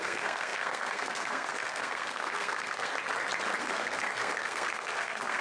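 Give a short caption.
A theatre audience applauding, a dense and steady clapping that goes on without letting up.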